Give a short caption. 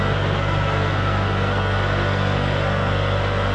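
The 120 excavator's diesel engine running steadily at working throttle as the machine tracks out on its freshly rebuilt final drive, with a dense mechanical clatter over the engine note.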